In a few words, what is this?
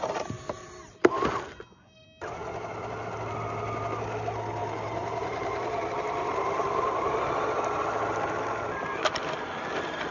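RC skid steer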